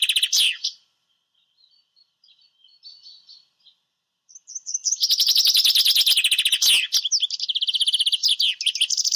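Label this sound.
songbird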